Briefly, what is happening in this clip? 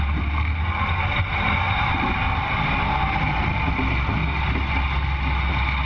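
Sandrail engine running steadily under way, heard from onboard the open buggy.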